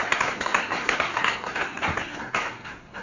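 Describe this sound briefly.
A group of people clapping.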